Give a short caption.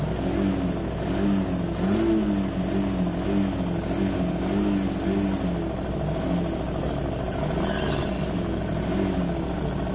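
Car engine running: a deep low rumble.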